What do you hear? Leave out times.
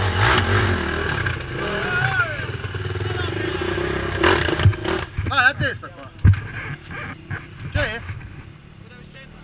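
Off-road enduro motorcycle engine running and revving unevenly as the bike climbs a rutted, muddy trail, with sharp knocks and clatter from the rough ground.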